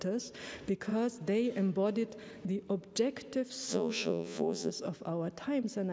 Tiergarten, Berlin, Deutschland - steyerle&lucas
Berlin, Germany, 6 February 2016